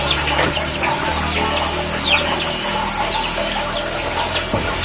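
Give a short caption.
Chickens clucking and calling with short, high, repeated notes scattered throughout, over a steady high-pitched background tone.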